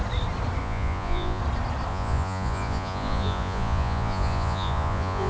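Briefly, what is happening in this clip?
Outdoor ambience: small birds chirping at intervals, with a couple of quick trills, over a steady low rumble.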